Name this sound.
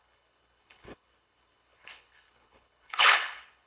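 masking tape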